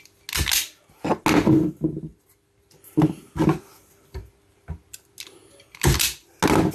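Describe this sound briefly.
Side cutters snipping thin motor lead wires: five sharp snaps, irregularly spaced, with softer ticks of handling in between.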